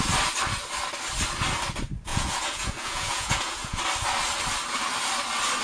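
Ice auger boring a hole through lake ice: a steady scraping grind of the blades cutting the ice, with irregular low knocks and a brief break about one and a half seconds in.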